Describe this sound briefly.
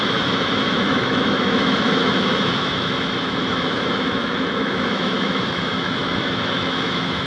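Buckeye powered parachute's Rotax 582 two-stroke twin engine running at steady power, a continuous drone over a broad rush of air noise.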